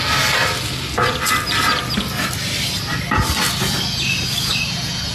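Scattered dry rustles and crackles over the first two seconds, then one sharp knock a little past three seconds, the loudest sound, over a faint steady low hum.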